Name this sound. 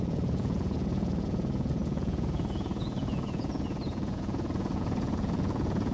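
train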